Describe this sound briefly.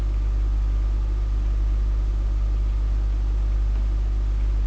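Steady low electrical hum, like mains hum in the recording, with fainter steady tones above it and no change in level.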